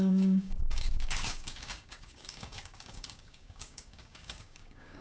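Crinkling of a torn-open plastic Katjes Wunderland sweets bag being picked up and handled, starting about a second in, loudest at first and dying down over the next few seconds.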